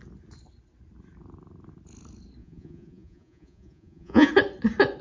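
Domestic cat purring close to the microphone, a faint steady low rumble. About four seconds in, a quick run of four short, loud cat calls.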